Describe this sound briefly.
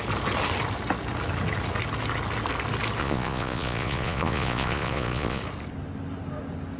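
Food simmering in a metal pan with a wet, bubbling hiss, and a few sharp taps of a spatula against the pan.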